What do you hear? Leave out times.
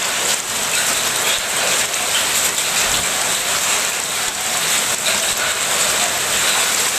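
Hailstorm: heavy rain and hail falling on the street and roofs, a dense steady hiss with many small hits.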